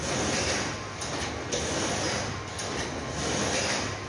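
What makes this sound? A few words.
machinery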